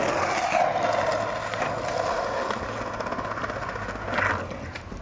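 Skateboard wheels rolling steadily over concrete and paving, a continuous rumble with a few sharp clicks near the end as the board rides onto a concrete bank.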